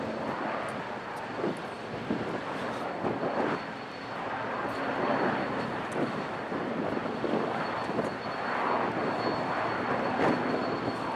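Helicopter running at a distance overhead: a steady rushing noise with a faint, thin high whine.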